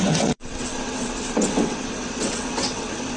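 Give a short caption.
Metal spoon stirring soup in a large copper pot, scraping and clinking against the sides, over a steady low hum. Milk is being poured into the pot as the stirring begins.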